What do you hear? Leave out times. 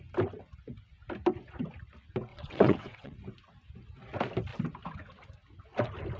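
Small boat rocking on choppy water, with waves slapping irregularly against the wooden hull over a steady low rumble.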